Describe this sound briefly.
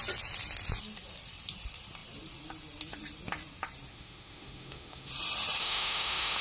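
Sliced onions and spices sizzling in hot oil in an iron kadai, stirred now and then with a metal spatula that clicks and scrapes against the pan. The sizzle starts loud as the onions go in, and several times it suddenly gets louder or drops back.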